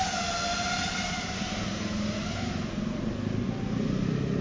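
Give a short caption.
5-inch FPV quadcopter on Emax Eco 2207 2400Kv motors with Gemfan three-blade props, flying.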